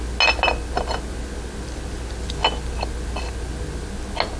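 Light metallic clinks and clicks of cam-chest parts being handled as an S&S cam plate is fitted onto a Harley-Davidson M8 engine: a few clinks together just under a second in, then single clicks spaced out through the rest.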